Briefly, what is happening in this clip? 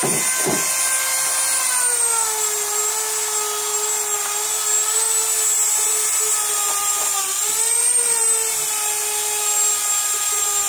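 A small high-speed power tool running steadily with a whining motor, its pitch wavering slightly as it works.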